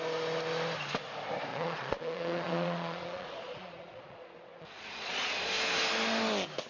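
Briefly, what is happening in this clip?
Turbocharged four-cylinder World Rally Cars at full speed on a snowy stage, engines revving hard and dropping in pitch at each gear change. Three cars go past, each with a loud rush of noise.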